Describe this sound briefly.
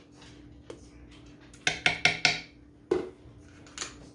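A metal spoon scraping and clinking against a glass jar of minced garlic and a nonstick cooking pot.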